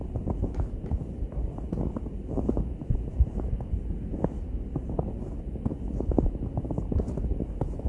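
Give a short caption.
Footsteps crunching through snow: a steady run of dense, close crackles as boots press into the snow with each stride.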